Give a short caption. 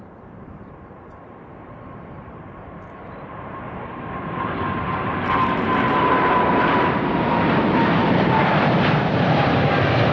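The two GE90-115B turbofans of a Boeing 777-300ER at takeoff thrust as the airliner climbs away.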